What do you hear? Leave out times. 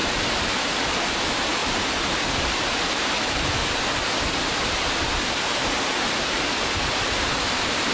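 Waterfall pouring, a loud, steady, even rush of falling water.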